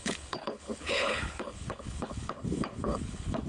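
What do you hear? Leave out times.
Stone pestle pounding a chilli mix in a heavy stone mortar.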